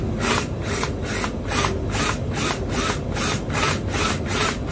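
Hand sawing, a fast, even back-and-forth scraping of about four strokes a second, cutting through wood to make a cable entry.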